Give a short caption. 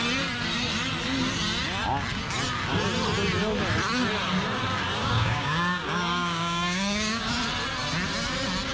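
Several 1/5-scale gas RC cars' small two-stroke engines racing, revving up and down over and over, their pitch rising and falling as they speed up and slow down around the track.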